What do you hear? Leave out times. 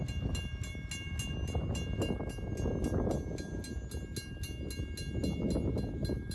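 Mechanical grade-crossing bell (WCH, first generation) ringing with fast, even strokes and a steady ring throughout, over an irregular, surging low rumble.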